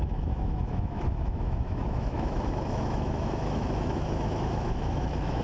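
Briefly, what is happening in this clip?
Racing kart engine running hard, heard from onboard, its pitch rising and falling as the revs change through the corners, over a constant rumble on the microphone.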